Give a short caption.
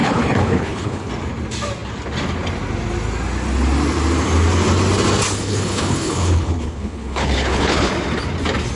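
Natural-gas automated side-loader garbage truck collecting carts.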